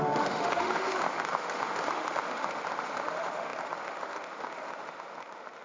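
Audience applauding a concert band, the clapping fading steadily away.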